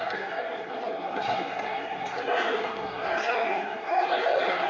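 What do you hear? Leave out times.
Basketball game in a reverberant gymnasium: players and spectators calling and shouting, with a basketball bouncing on the hardwood floor.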